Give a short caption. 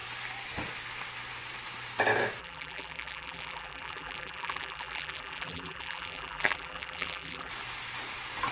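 Longaniza sausage and diced pineapple sizzling steadily in a frying pan while a spatula stirs and scrapes through them.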